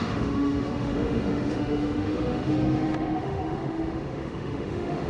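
Electric multiple-unit suburban local train moving along the platform as it pulls out: a steady rumble of wheels on the rails with a steady electric hum.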